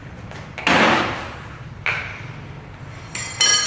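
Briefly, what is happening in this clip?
Metal striking metal.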